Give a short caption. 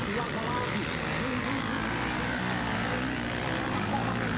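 Trail dirt bike engines revving up and down as the bikes race around a dirt track, their pitch rising and falling, with people's voices mixed in.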